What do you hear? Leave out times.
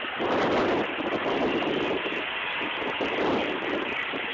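Steady rushing noise of firefighters' hoses spraying water on a burning car.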